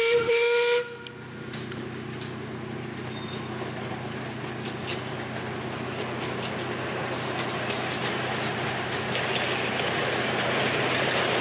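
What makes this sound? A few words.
train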